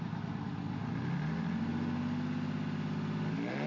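Ford F-150's 4.2 L V6 exhaust note through a Cherry Bomb Vortex single-in, dual-out muffler with stock cats and Y-pipe. The engine is revved up about half a second in and held steady. Near the end it is blipped sharply higher and falls back.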